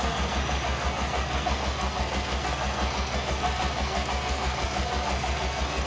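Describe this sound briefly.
Single-cylinder 24 hp diesel engine of a công nông three-wheeled farm truck running steadily at idle with an even, rapid thudding beat.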